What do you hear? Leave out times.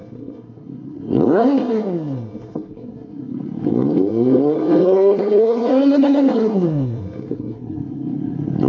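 Honda CB1300's inline-four engine revved through a Lextek XP13C aftermarket carbon silencer on the stationary bike.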